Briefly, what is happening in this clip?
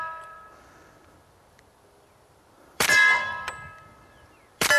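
A suppressed Smith & Wesson M&P 45 pistol in .45 ACP, fitted with an AAC Ti-Rant suppressor, fires twelve shots.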